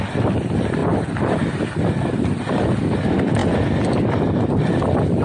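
Wind buffeting the microphone of a camera riding on a mountain bike at speed, mixed with the tyres rolling over a sandy dirt trail. It is a loud, uneven rumble with no let-up.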